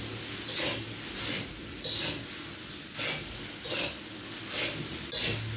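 A spatula scraping and tossing fried rice in a wok, in regular strokes about every two-thirds of a second. The rice is being pressed and broken up so that the lumps are evened out.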